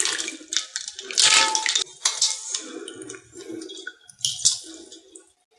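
Water splashing and dripping as wet, boiled spinach is handled by hand: irregular short wet sounds, the loudest about one and a half seconds in.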